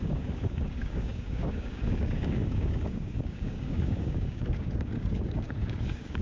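Wind buffeting the microphone: a heavy, rumbling roar that rises and falls unevenly.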